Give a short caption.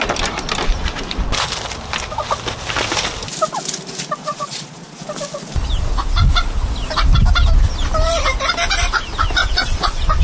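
Backyard chickens clucking.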